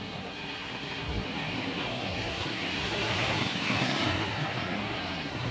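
Heavy surf breaking and washing against a rocky shore below a cliff, a steady roar of water that swells louder about halfway through.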